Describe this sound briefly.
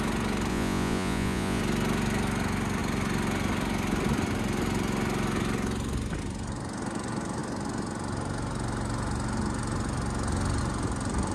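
Small Predator gas engine driving the boat's long-shaft motor, running steadily under way.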